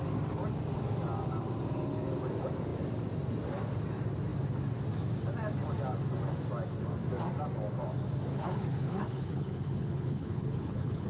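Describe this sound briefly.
V8 dirt-track sedan engines running at low revs in a steady rumble, with a few short rises in revs. Voices are heard faintly over them.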